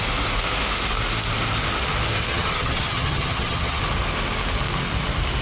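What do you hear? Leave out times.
80/20 ground-beef patties sizzling steadily on a hot flat-top griddle as they are pressed flat with a stainless steel burger press to sear them.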